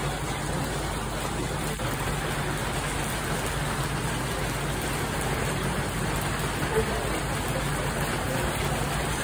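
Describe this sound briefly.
A Royal Enfield motorcycle engine running under way, a fast, even low thumping.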